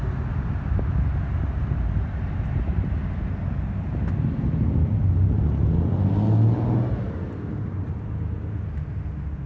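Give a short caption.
Outdoor street traffic.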